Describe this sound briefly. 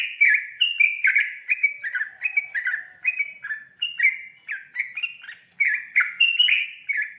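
Female yellow-vented bulbul (trucukan) singing.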